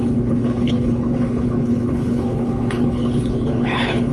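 Steady low electrical hum from a household appliance, with a few faint clicks of chewing and a short crunchy rustle about four seconds in.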